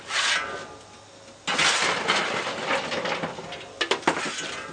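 Steel coal shovel scraping and clinking as coal is scooped off the cab floor plate and thrown into a steam locomotive's firebox: a short scrape, then a longer rough scraping starting just under two seconds in, and a few sharp metallic clinks near the end.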